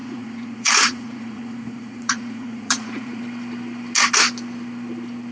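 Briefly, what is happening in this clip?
Camera shutter sounds of snapshots being taken.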